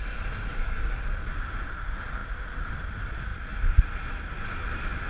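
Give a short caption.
Airflow rushing over the camera during a paraglider flight: a steady low wind rumble with a higher whistle that swells and fades, and a few brief knocks.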